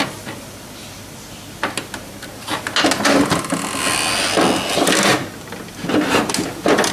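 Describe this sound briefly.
Plastic clicks, knocks and a brief scrape from a Brother DCP-1510E laser multifunction printer's housing as its scanner unit is lifted and its top cover opened. The sounds come in scattered bursts.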